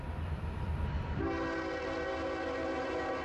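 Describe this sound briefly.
CPKC locomotive's multi-tone air horn sounding long, long, short, long, the grade-crossing signal, over the rumble of the approaching train.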